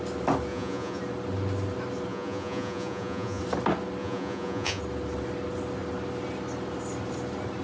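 Books being handled on a bookshelf: three sharp knocks, one about half a second in and two more around four and five seconds in, over a steady hum.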